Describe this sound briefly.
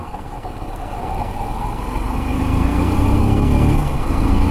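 Shineray SHI 175 motorcycle's single-cylinder engine running as the bike is ridden.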